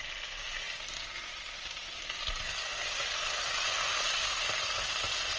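Chopped tomato and diced potatoes sizzling in hot oil in a non-stick kadai, stirred with a silicone spatula. The hiss grows louder about two seconds in.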